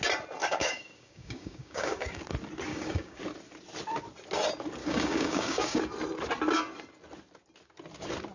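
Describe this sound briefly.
Metal cooking pots and lids clanking and clinking against each other as they are handled and gathered, in irregular knocks throughout.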